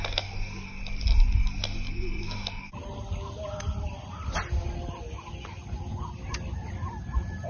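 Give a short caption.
Swamp ambience with many short animal calls.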